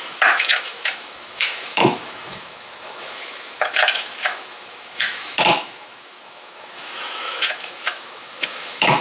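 Irregular, sharp metallic clicks and ticks from a Husqvarna 372 XP chainsaw's chain being tightened with a screwdriver and pulled by hand along the bar to check its tension.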